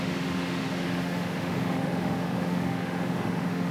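A light propeller plane in cruise, heard from inside the cabin: a loud, steady engine and propeller drone with a constant low hum under a hiss of air noise.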